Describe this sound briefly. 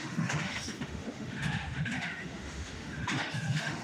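CN freight train rolling past, its cars' wheels clacking over the rail joints in a steady run of knocks over a continuous low rumble.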